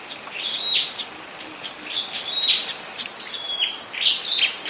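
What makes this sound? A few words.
bird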